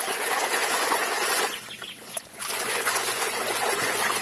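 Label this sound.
water splashing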